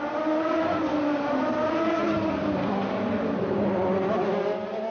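Race car engines running on a circuit, one steady engine note whose pitch wavers up and down with the revs.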